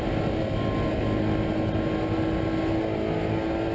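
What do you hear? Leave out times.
TVR Tuscan's V8 engine at racing speed, heard from inside the cabin.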